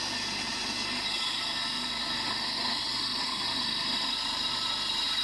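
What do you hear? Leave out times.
Electric motor spinning a large abrasive grinding stone, with a T-25 tractor valve cover pressed flat against it, steadily grinding down the warped sealing flange that let oil leak past the gasket.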